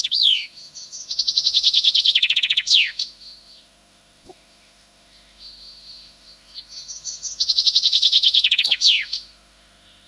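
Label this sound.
songbird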